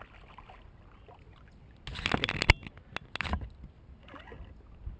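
Noises from a small fishing kayak being handled: a loud rush of noise about two seconds in, ending in a sharp knock, then another click and a shorter burst.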